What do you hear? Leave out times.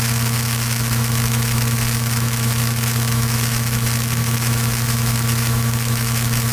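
Steady electrical hum from a microphone recorded without noise suppression, with a constant crackle like analogue radio static laid over it.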